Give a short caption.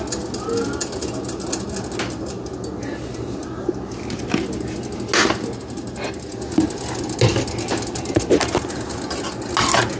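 Slotted metal spoon stirring thick meat sauce in a stainless steel pan, scraping and clinking against the pan.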